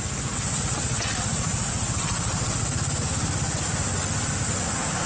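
Steady low rumble with a constant thin, high-pitched whine of insects above it; no animal calls.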